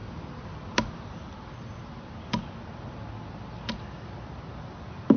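A claw hammer striking nuts laid on a wooden picnic-bench seat: six sharp knocks, spaced out at first, then three louder blows in quick succession near the end, some with a short woody ring.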